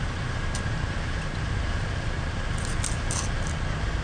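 Steady low hum with a few faint, short scrapes and clicks about three seconds in: a glass Erlenmeyer flask being swirled against a sheet of paper on the lab bench.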